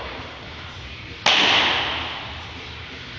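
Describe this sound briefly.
Baseball pitches smacking into a leather glove: a soft thump.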